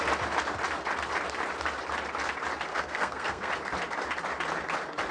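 Audience applauding steadily: many people clapping together in a room, in answer to the end of a campaign speech.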